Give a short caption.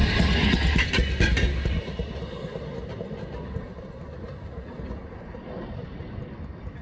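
Railroad track motorcar (speeder) towing a small trailer passing close by.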